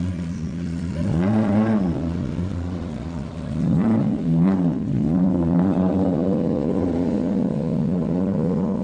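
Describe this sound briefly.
Car engines revving hard, rising and falling in pitch, with tyres squealing and skidding as cars drift on a track.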